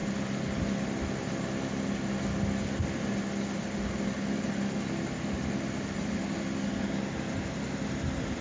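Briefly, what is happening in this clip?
Steady low mechanical hum in the room, with a few brief soft knocks.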